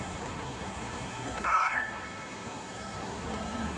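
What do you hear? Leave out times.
Steady city traffic noise as motorcade cars and vans drive past.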